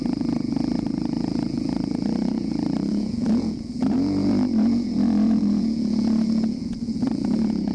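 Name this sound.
motorcycle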